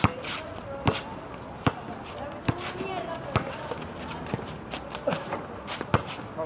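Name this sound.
basketball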